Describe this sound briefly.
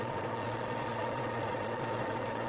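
8mm film projector running.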